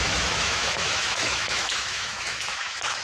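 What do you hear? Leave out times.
Scattered sharp crackles and ticks.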